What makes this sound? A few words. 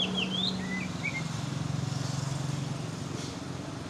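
songbird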